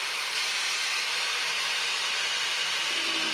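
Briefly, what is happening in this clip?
Angle grinder cutting steel, a loud steady hiss whose whine wavers as the disc loads in the cut.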